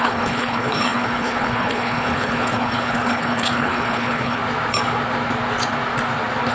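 Fork and spoon clinking and scraping against a ceramic plate while eating: scattered light clicks, with one sharper clink about four and a half seconds in.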